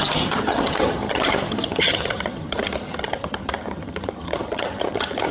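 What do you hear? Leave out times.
Plastic wrapping crinkling and rustling, with small plastic toy kitchen pieces clicking and knocking together, as a toy kitchen set is unwrapped and handled.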